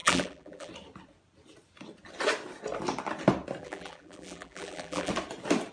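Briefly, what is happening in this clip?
Cardboard box being handled and opened by hand: flaps pulled open, cardboard and paper scraping and rustling, with short knocks against the tabletop.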